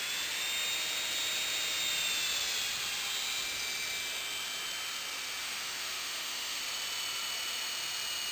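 Heavy-duty air drill running steadily with a high whine over a hiss, turning the oil pump of a Maybach HL230 V12 through a spud to build oil pressure. The whine rises as it spins up and dips a little in pitch about two and a half seconds in, then holds.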